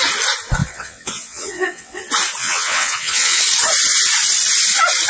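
A rush of water sprayed from an elephant's trunk, starting suddenly about three seconds in as a steady hissing gush.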